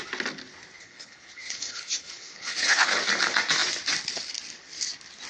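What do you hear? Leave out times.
Cardboard boxes and a plastic bag being shifted and handled, a clatter of crinkling, scraping and knocks.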